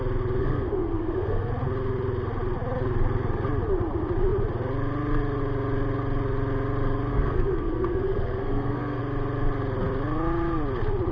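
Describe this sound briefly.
Sigma 250cc motorcycle engine running while it is ridden.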